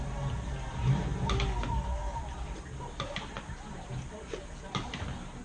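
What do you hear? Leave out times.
Eating cereal with a spoon from a bowl: the spoon clicks against the bowl now and then, with slurping that draws air in along with the milk.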